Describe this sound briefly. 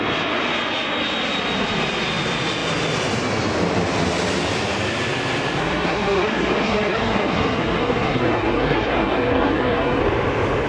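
Airbus A330-300 airliner on landing approach, passing low overhead.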